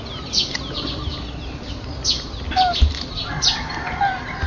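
Small birds chirping: a scattering of short, high, falling chirps, with a few held whistled notes in the second half.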